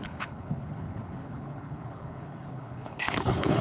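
Homemade waste-oil burner: a faint hiss with a few small clicks, then about three seconds in a sudden loud rushing whoosh as the freshly squirted oil catches and the flame flares up.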